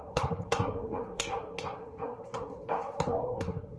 playing concrete pole with microphones inside.